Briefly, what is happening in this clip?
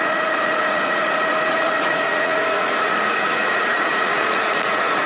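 Metal lathe running under power while a single-point tool cuts a thread along a half-inch shaft: a steady mechanical whine over even machine noise.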